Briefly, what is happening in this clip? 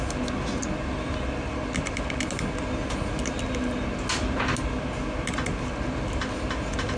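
Small, irregular metallic clicks and ticks of a precision screwdriver working the tiny screws inside an iPhone, with small parts being set down, over a steady low hum.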